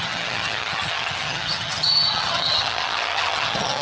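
Arena crowd noise at a basketball game, with a basketball being dribbled on the hardwood court. The crowd grows louder about halfway through.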